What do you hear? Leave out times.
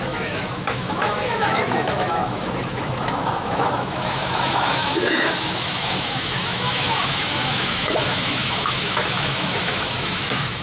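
Noodles and vegetables sizzling on a flat-top steel griddle while two metal spatulas scrape and clack against the plate as they are tossed.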